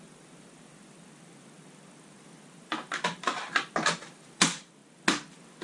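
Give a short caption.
Sharp clicks and knocks of roof rail parts being handled and set against a vehicle's hardtop.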